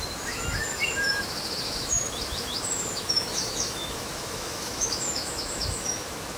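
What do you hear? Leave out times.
Small songbirds singing repeated short trills and chirps over a steady outdoor background hiss, with occasional low rumbles.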